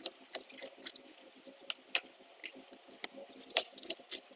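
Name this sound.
clicks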